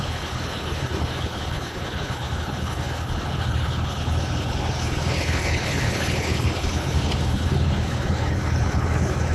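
Steady low engine rumble that grows slightly louder, with a rushing hiss that swells and fades around the middle.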